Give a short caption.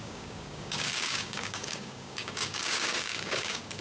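Thin white plastic carrier bag crinkling as hands handle its tied knot.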